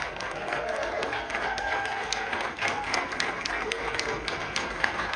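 A crowd applauding: many hands clapping steadily, with a few voices calling out over the clapping.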